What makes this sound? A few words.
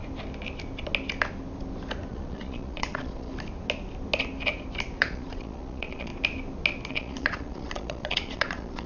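finger tapping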